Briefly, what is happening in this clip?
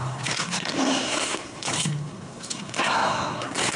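Rustling and crinkling as things are handled and rummaged through, with scattered sharp clicks and knocks.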